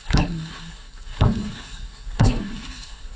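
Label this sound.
drum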